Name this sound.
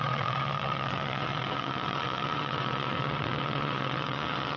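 car engine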